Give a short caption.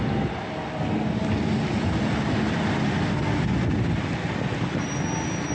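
Engine running steadily under a wash of wind and water noise, with no break or clear change in pitch.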